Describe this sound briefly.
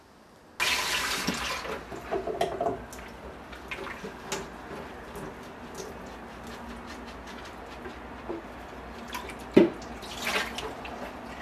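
Kitchen sink tap running and water splashing as dishes are washed by hand, with clinks and knocks of dishware between the runs of water.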